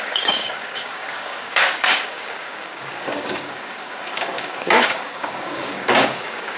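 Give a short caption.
Kitchen utensil clatter: a series of sharp clinks and knocks from a metal teaspoon, a small bowl and a kitchen drawer.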